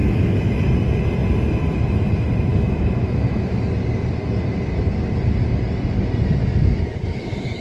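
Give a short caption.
ETR 485 Pendolino electric train passing through without stopping.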